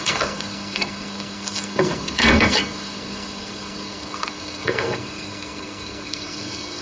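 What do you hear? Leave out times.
Handling noise: a scatter of knocks, clicks and rubbing scrapes.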